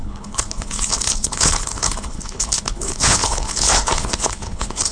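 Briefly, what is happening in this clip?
Foil wrapper of a Panini Prizm trading-card pack crinkling and tearing as it is ripped open and peeled back by hand.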